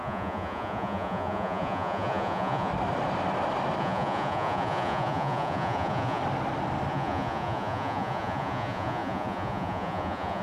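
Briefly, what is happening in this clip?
A DB Class 425 electric multiple unit runs across a steel truss railway viaduct.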